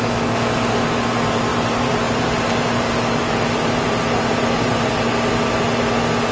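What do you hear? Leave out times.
Steady machine hum, a low drone made of several fixed tones.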